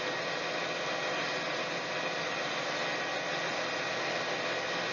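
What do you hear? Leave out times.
Vögele Super 1800 asphalt paver running steadily, heard close up from its operator's platform: constant engine noise with a steady high whine over it.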